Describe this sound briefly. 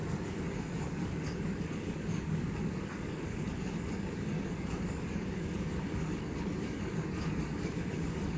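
Freight wagons of a long goods train rolling past: a steady rumble with clicking wheels.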